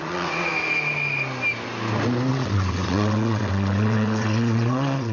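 Rear-wheel-drive historic rally car's engine running hard as the car comes through a corner on a loose road. The revs dip briefly about two and a half seconds in, then hold high and steady.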